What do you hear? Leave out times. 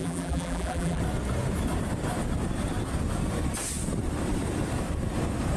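Motorcycle riding through city traffic: steady wind rumble on the microphone mixed with engine and road noise.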